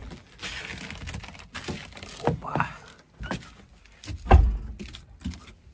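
Clicks, knocks and rustling of someone moving about and handling things, with one heavy thump a little under four and a half seconds in.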